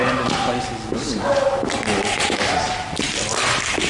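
Footsteps on a gritty, debris-strewn concrete floor, heard as irregular scuffs and taps.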